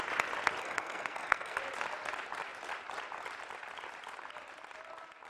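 Audience applause with individual claps standing out, fading away steadily to nothing near the end.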